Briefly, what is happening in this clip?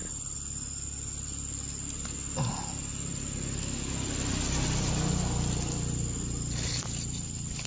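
Steady high insect trill, with handling of a plastic poly pipe compression fitting over it.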